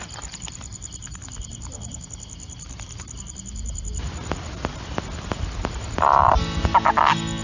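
Crickets chirring steadily at a high pitch in the night. About six seconds in comes a louder burst, then a run of rapid pulsed sounds near the end.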